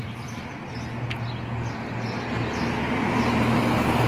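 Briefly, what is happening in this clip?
A road vehicle passing on the street.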